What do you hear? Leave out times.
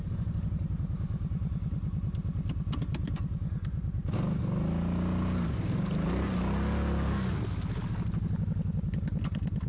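ATV (quad bike) engine running hard, revving up and down in three surges with the pitch climbing and falling.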